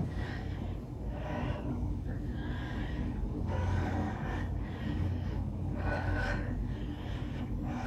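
A person breathing in and out with effort during a one-arm dumbbell overhead press, soft breaths about once a second, over a faint steady low hum.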